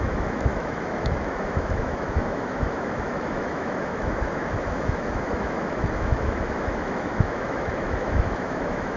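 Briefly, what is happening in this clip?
Steady rush of a mountain river flowing through a rocky gorge, with wind buffeting the microphone in low, uneven bumps.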